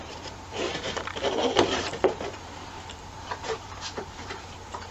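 Light rustling, then a few small clicks and knocks, as a large wooden stitching frame with mesh stretched over it is handled and turned around.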